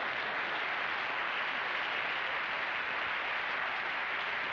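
Studio audience applauding, a steady dense clapping that greets a punchline.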